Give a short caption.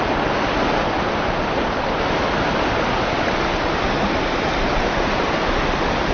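Steady rush of flowing river water.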